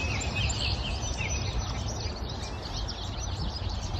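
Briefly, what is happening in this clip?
A flock of small finches, which the observer takes for yellow finches (American goldfinches), chirping and twittering constantly in the trees.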